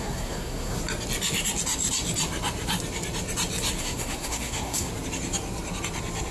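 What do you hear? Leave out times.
A pug panting.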